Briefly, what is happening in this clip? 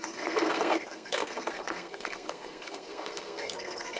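Corrugated cardboard box being opened by hand: packing tape cut and pulled and the flaps folded back, giving irregular rustles, scrapes and sharp crackling clicks.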